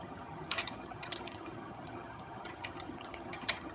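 Small plastic clicks and taps from opening the USB port cover on a Dodge MyGig radio's faceplate and fitting a thumb drive, scattered irregularly, with one sharper click near the end.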